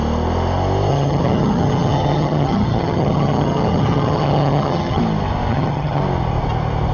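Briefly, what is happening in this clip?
Motorcycle engine accelerating through the gears, heard from the rider's seat.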